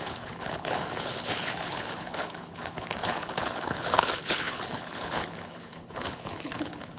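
Clear plastic zip-top bag holding ice crinkling and crackling as it is handled and pressed shut.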